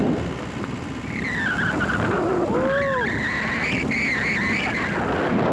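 Wind rushing over a phone's microphone and the rumble of a truck while riding in its open cargo bed. A high wavering squeal runs over it from about a second in until near the end, with two short rising-and-falling tones about halfway through.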